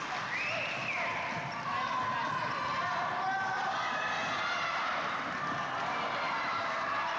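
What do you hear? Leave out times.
Indoor basketball game: a basketball bouncing on the hardwood court amid a continuous murmur of spectators' indistinct chatter in the gym.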